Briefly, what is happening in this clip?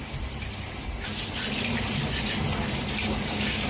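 Kitchen tap running into a stainless steel sink while a grilled pork hock is scrubbed with steel wool under the stream, the water splashing off hands and meat.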